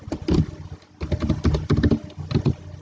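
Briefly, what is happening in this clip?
Computer keyboard typing: irregular runs of quick key clicks in short bursts, over a faint steady hum.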